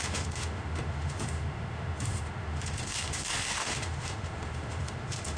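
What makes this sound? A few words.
pack wrapper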